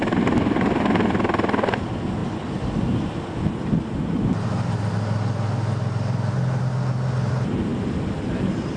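Vehicle or aircraft engine noise, loud at first and cut off abruptly about one and a half seconds in. A quieter rumble follows, with a steady low engine drone in the middle that steps up in pitch briefly.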